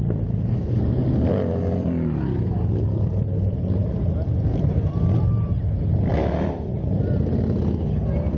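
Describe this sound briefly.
Motorcycle engine held at high revs through a long burnout, the rear tyre spinning on the pavement, its pitch steady with small wavers.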